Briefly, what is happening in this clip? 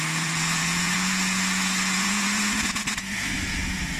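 Car engines revving under full throttle on a rolling-road dyno. Each pull is a long, steady rise in pitch, and several separate runs are cut together.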